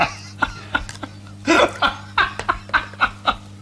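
A man laughing in a string of short chuckling bursts, the loudest about two seconds in.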